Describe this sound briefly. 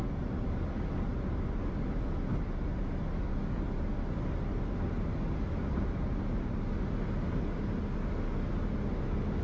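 Car accelerating at high speed, a dense steady rush of engine, wind and road noise.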